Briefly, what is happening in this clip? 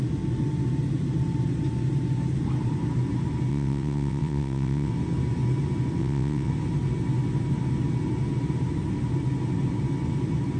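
Steady cabin roar of a Boeing 757-200 in flight, heard from inside the passenger cabin: engine and airflow noise.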